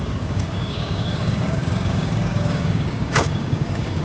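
Steady low background rumble with a single sharp tap of a metal spatula on a flat iron griddle about three and a half seconds in.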